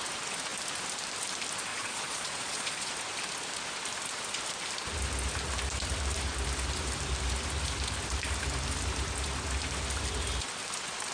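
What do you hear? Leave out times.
Steady rain-like pattering hiss with fine crackles throughout.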